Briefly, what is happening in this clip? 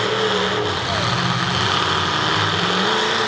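Several demolition derby cars' engines running and revving together, their pitch rising and falling again and again as the drivers accelerate and back off between hits.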